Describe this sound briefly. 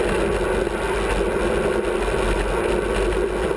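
Steady rush of wind and road noise from a bicycle riding along a highway bridge shoulder.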